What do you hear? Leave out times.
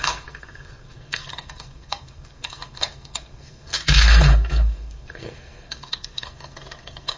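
Hard plastic miniature parts and a small bottle being handled and knocked against a wooden desk: a few dull thumps.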